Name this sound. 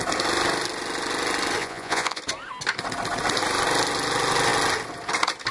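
sewing machine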